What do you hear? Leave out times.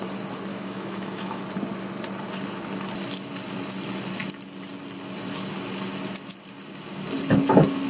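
Tomato sauce simmering and sizzling quietly in a frying pan, with a few light taps and clicks as long chopsticks stir it, over a steady low hum.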